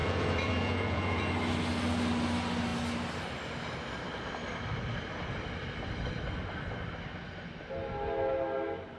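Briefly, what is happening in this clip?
NJ Transit GP40PH-2B diesel locomotive and Comet V coaches passing at speed.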